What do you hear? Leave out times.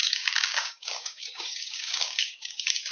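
Crisp lettuce leaves being bitten and chewed fast, a loud crunching that comes in irregular bursts with short breaks.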